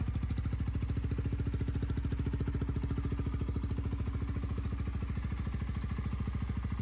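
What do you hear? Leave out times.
Honda CBR125R's single-cylinder four-stroke engine idling steadily through a full Scorpion aftermarket exhaust.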